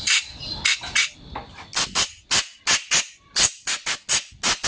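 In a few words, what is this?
spray can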